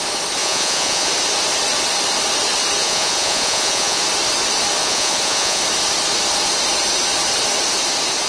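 Steady rushing turbine noise from a jet cargo aircraft on the apron, starting to fade out near the end.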